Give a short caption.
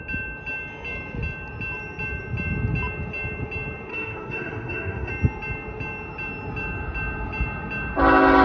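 A freight train running.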